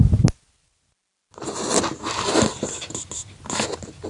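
Handling noise on a phone as a plug-in microphone is unplugged: close rubbing ends in a sharp click about half a second in, then a second of dead silence while the audio input switches over, then fainter scraping and rustling of hands on the phone, heard through its built-in mic.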